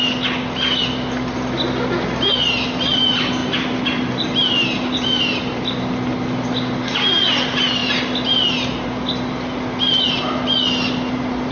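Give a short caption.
Wild songbirds calling: repeated short, sharp, falling chip notes.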